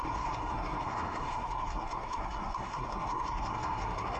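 Small outrigger boat's engine running steadily while under way, with water rushing along the hull and outrigger.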